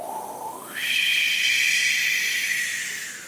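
A man imitating the wind with his voice and breath: a brief hooting "whoo", then a long breathy whoosh that swells about half a second in and slowly fades out.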